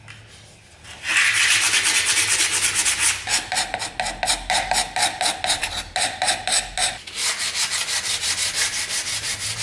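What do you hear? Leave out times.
Hand sanding of old wooden table rods with a sandpaper-wrapped block, stripping old varnish and paint stains.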